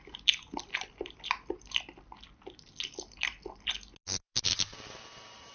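Close-miked mouth sounds of a person chewing raw salmon: irregular wet, squishy clicks and smacks. About four seconds in they cut off suddenly, and after two short bursts a steady hiss with a faint hum takes over.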